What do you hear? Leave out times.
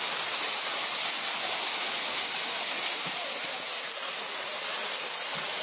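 A feeding frenzy of piranhas thrashing at the surface, the water churning and splashing in a steady, continuous rush.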